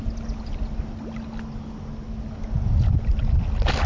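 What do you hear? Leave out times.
A bass hooked on a topwater lure, thrashing and splashing at the surface right beside a kayak.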